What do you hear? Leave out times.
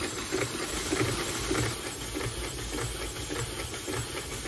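3D-printed Grasshopper beam engine running on compressed air: a steady hiss of exhausting air with rapid chuffing and light mechanical clatter.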